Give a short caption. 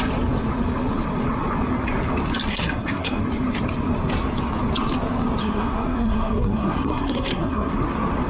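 Lectric electric bike rolling at about 21 mph on a paved trail: a steady rumble of tyres and rushing air, with scattered light rattles and clicks from the bike over small bumps.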